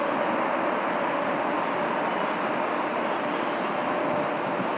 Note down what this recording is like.
A Wonderful afternoon in the Ohrberg Park today and birds singing in their spring style. Many birds were in the park showing us their hapiness, so I was there to document ed them with my recorder. Tascam DR100-MKIII Handheld Recorder, MikroUSI Omni directional Stereo Matched Microphones